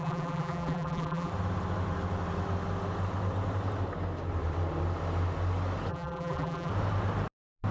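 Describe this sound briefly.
Heavy earthmoving machinery's diesel engine running steadily under load.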